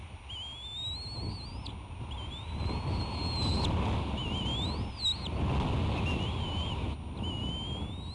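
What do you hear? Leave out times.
Bald eagles calling.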